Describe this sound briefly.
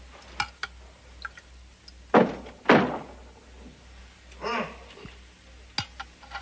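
Small sounds of someone eating soup.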